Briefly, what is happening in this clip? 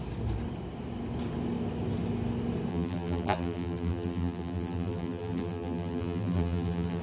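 Single-axle International MV garbage truck's diesel engine idling steadily, with occasional sharp clanks and knocks at the rear hopper.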